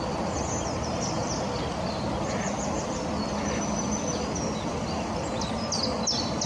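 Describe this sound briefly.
Small songbirds singing in several runs of rapid, high chirps, over a steady low background hum.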